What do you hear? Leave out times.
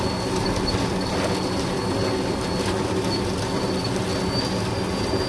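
Lesu PC360 RC hydraulic excavator running, its hydraulic pump motor giving a steady hum while the boom, bucket and slew move, with a thin high whine over it.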